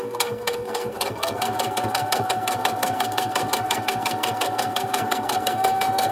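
Baby Lock Soprano sewing machine top-stitching a fabric strap at a steady fast pace, a quick even run of needle strokes over a motor whine that rises in pitch about a second in as the machine speeds up.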